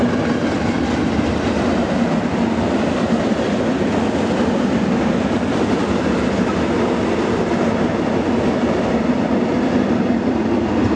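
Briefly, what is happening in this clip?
A freight train hauled by a DB class 203 diesel locomotive approaches, growing steadily louder.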